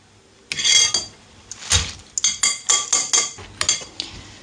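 Metal spoon clinking and scraping against a steel mesh sieve and a glass bowl as soaked buckwheat groats are scooped into the bowl. A run of sharp, ringing clinks begins just under a second in and comes quicker in the second half.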